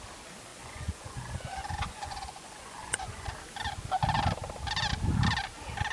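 A large flock of sandhill cranes calling, many rolling, trilling calls overlapping and growing denser in the second half. Bursts of low rumbling noise come and go beneath the calls.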